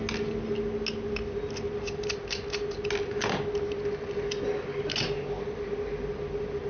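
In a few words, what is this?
tool clicks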